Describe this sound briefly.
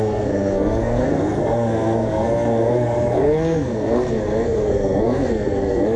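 Tuned MBK Booster scooter's two-stroke Minarelli engine revving up and dropping back again and again.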